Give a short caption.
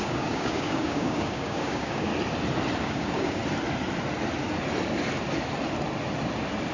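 Sea waves washing against the rocks of the shore, a steady rush of surf with a few faint clicks.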